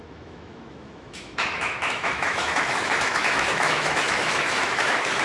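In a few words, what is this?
audience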